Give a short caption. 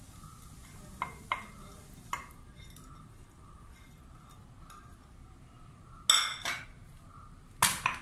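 Spices being scraped off a ceramic plate into a stone mortar, with light scattered clicks and taps.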